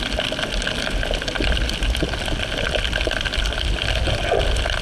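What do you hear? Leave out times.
Underwater ambience picked up by a camera held below the surface: a steady, muffled water noise with many faint scattered clicks.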